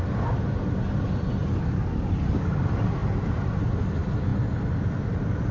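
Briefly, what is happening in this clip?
Steady road and engine noise heard inside the cabin of a car driving along a road at an even speed.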